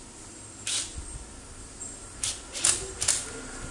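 Handling noise from working on a standing fan's electric motor and its wiring by hand: a few short scrapes and clicks, one about a second in and a cluster of three between two and a half and three and a half seconds in.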